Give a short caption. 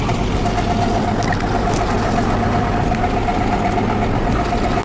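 Steady mechanical hum of a small motor running, with a thin steady tone over it.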